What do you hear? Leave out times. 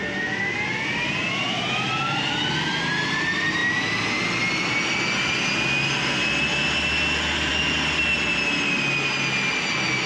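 BMW 540d's twin-turbo diesel straight-six run on a chassis dyno.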